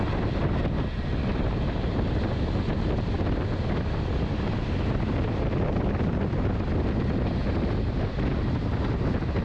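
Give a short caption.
Steady running noise of the Lucerne–Engelberg Express train heard from on board: a low rumble from the wheels and track with wind rush over the microphone.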